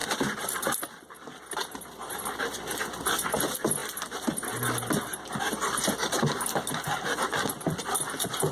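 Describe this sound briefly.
Two German Shepherds play-wrestling on a wooden deck: scuffling, panting, and many quick clicks and taps from their claws and paws on the boards.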